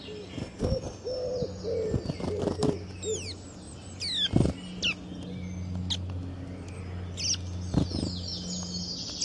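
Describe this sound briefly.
Birds chirping and singing.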